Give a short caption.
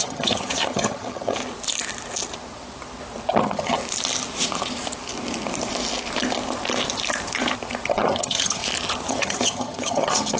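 Close-miked eating of soft, chocolate-coated Korean snack cakes.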